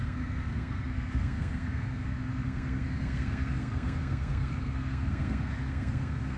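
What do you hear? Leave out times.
Mercedes-Benz OM936LA inline-six diesel of a city bus, heard from inside the cabin, running steadily under load.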